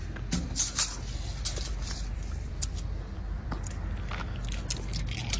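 Scattered light clicks and taps, sharpest a couple of times about half a second in, as a steel tape measure is handled and laid across a chest freezer's glass lids, over a steady low rumble.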